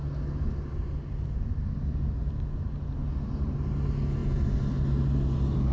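A steady, low engine drone with a constant pitch that gradually grows louder.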